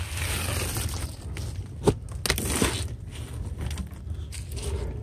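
Hands scooping spilled shelled corn off leafy ground, the dry kernels rustling and crunching, with a few sharp clicks and a short rattle about two to three seconds in.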